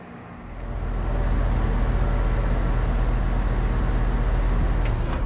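Amana ANZ14 3-ton heat pump outdoor unit starting up in heat mode: a low hum rises about half a second in and settles into a steady run, easing off slightly near the end with a light click.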